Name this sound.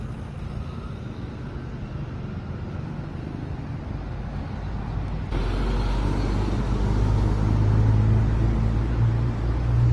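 traffic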